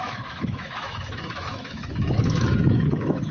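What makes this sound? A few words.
tractor engine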